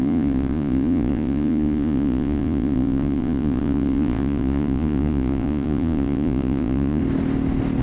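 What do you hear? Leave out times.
Scrambler motorcycle's engine running at a steady cruising speed, heard close up from the rider's seat.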